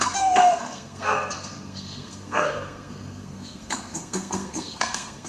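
Baby macaque giving a few short calls, one with a briefly held pitch at the start. From about four seconds in there are sharp clicks and knocks as a plate is handled on the table.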